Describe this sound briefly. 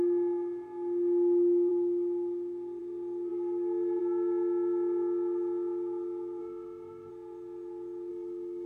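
Singing bowls ringing in pure, slowly swelling and fading tones.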